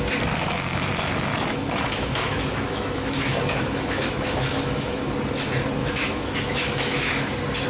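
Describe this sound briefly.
Speed Queen coin-operated front-load washer and dryer both running: a steady motor hum and low rumble from the tumbling drums, with frequent light clicks and clatters from the tumbling loads.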